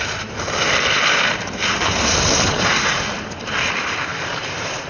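Ski edges carving and scraping on firm snow through giant slalom turns: a hiss that swells with each turn, loudest about two and a half seconds in, and fades as the skier moves away.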